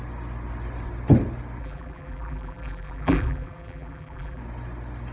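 Bare feet landing on a hardwood floor in jumps: two dull thuds about two seconds apart, the first the louder.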